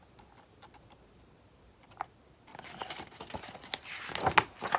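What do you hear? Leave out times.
Page of a large picture book being turned.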